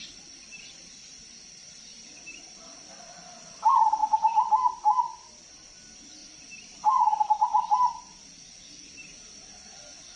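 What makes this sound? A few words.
zebra dove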